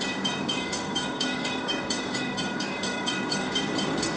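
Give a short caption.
Railroad crossing bells ring steadily with an even, rapid repeat as a passenger train approaches.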